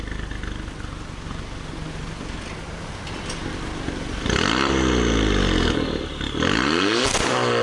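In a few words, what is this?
car exhaust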